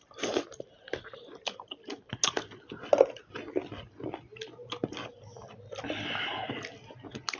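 Close-up eating sounds: people chewing rice and chicken curry eaten by hand, with many irregular wet mouth clicks and smacks. A faint low hum comes in near the end.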